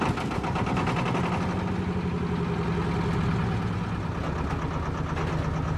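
Lifeboat's two-cylinder diesel engine running steadily at idle, just started ready for launching.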